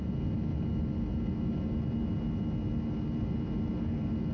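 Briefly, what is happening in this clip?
Boeing 737-300's CFM56 turbofan engines at takeoff thrust, heard from inside the cabin as a loud, steady drone with whining tones.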